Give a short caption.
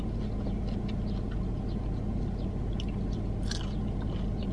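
Close-up chewing and biting of crispy fried chicken, with small crunches and mouth clicks scattered throughout, over a steady low hum.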